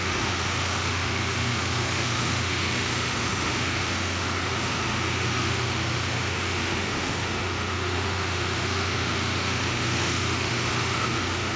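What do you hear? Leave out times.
Steady machine-like hum with a hiss over it that swells a few times.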